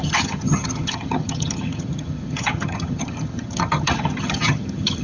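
Irregular light clicks and rattles of plastic cable connectors and sleeved power cables being handled as a PCIe cable is plugged into the modular sockets of a Corsair RM850x power supply.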